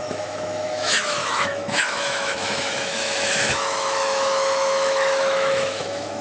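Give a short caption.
Vacuum cleaner running with a steady whine over the rush of suction through a bare wand tube. The hiss dips and swoops several times as the open tube is drawn over the cat's fur and tail and partly blocked.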